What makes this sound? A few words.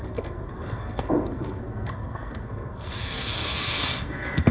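bag-valve-mask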